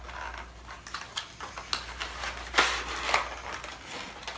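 Cardboard packaging box being opened by hand: small scrapes and clicks of flaps and plastic, with a louder rustle about three seconds in.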